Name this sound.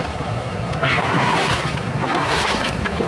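water splashing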